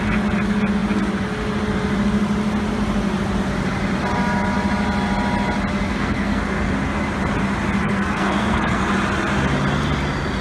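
Diesel engines of a self-propelled forage harvester and silage trucks running steadily under load during corn chopping. A brief steady pitched tone sounds about four and a half seconds in and lasts about a second and a half.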